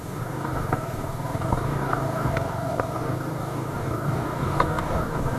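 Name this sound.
motorcycle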